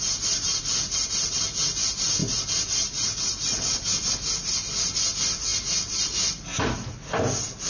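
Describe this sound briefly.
Hand scrubbing of a blackened stainless-steel pot.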